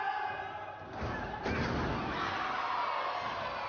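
A wrestler slammed down onto the ring mat: one heavy thud about one and a half seconds in. Crowd voices shout around it.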